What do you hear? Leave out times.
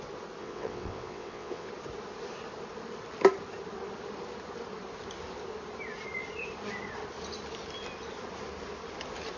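Steady hum of honeybees swarming over an open hive.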